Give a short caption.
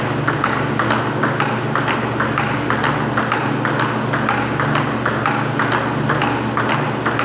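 Table-tennis ball being hit back and forth in continuous practice.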